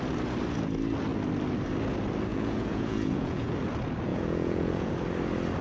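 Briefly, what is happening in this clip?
Single-cylinder dirt bike engine racing on a tight off-road track, revving hard and dropping back over and over as the rider rolls on and off the throttle and shifts. Rattles and scrapes from the bike run underneath.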